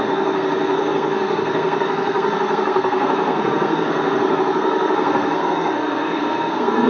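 Dremel rotary tool running steadily, its ball-shaped bit pressed against the end grain of wood spinning on a lathe to texture it: a continuous whirring with a fine rapid flutter and a thin high whine over it. The sound drops away abruptly near the end.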